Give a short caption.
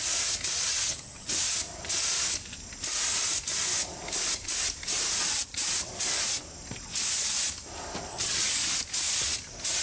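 Gravity-feed air spray gun spraying primer onto a motorcycle frame, its hiss starting and stopping in quick short bursts as the trigger is pulled and released.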